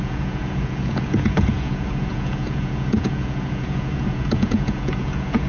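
Computer keyboard keys pressed one at a time, about seven separate clicks spread out, the loudest about three seconds in, over a steady low hum.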